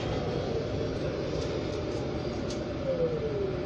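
Cabin noise of a Proterra BE40 battery-electric bus under way: a steady low rumble from the road and tyres, with a thin whine from the electric drive that falls in pitch near the end.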